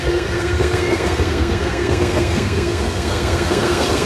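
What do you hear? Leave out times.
Freight train passing.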